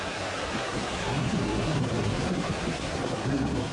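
Steady rush of surf breaking on a rocky shore, with wind buffeting the microphone; the wind rumble grows heavier about a second in.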